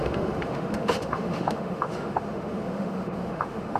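Steady road and engine noise from inside a moving vehicle, with a scattered series of small sharp clicks.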